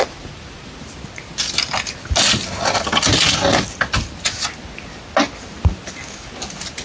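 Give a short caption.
Dry firewood being handled: sharp knocks of wood on wood and dry rustling scrapes as sticks are pulled out of a stacked woodpile. A few single knocks are spread through.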